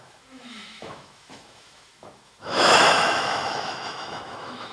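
A performer's voice over a microphone making non-verbal vocal sounds as a vocal warm-up: a few short, faint sounds, then a loud one that starts suddenly about two and a half seconds in and fades away over about two seconds.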